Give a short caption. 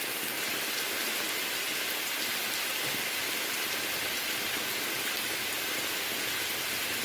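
Heavy rain falling steadily on a wet asphalt road and the surrounding trees.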